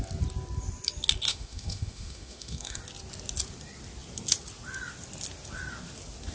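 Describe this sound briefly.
Wood fire crackling under a cooking pot.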